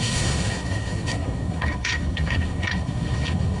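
A paper towel rustling briefly near the start, then a few faint, scattered small clicks from handling work under a car, over low steady background noise.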